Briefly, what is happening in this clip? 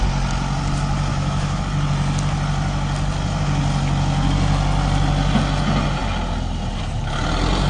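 Kubota MU5501's four-cylinder diesel engine running under load as the tractor reverses a loaded trolley, its note shifting up and down several times. A few sharp knocks stand out.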